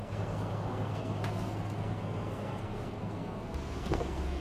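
A steady low hum that gives way, about four seconds in, to the deeper rumble of a vehicle engine running, with a sharp click near the end as a car door handle is pulled.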